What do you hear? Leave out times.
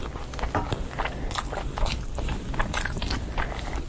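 Close-miked mukbang eating: wet chewing of biryani rice and chicken, with many small crunchy clicks.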